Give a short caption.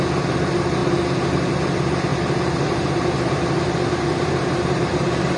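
Diesel engine of an XCMG 50-ton mobile crane running steadily at low speed, a close, even engine drone with a fast regular pulse and no change in speed.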